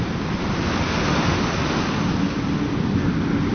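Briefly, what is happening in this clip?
Coastal outdoor ambience: a steady low wind rumble on the microphone.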